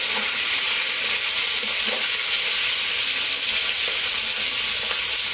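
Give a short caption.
Fish pieces coated in turmeric and chili powder sizzling loudly as they fry in hot oil in a wok, with a spatula stirring them now and then.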